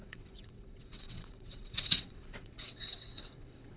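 Plastic Connect Four discs being handled and dropped into the grid: light clicks and soft rustling, with one short plastic clatter about two seconds in.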